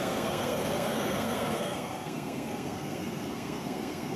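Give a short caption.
Handheld gas blowtorch burning steadily, heating a small steel part to red heat.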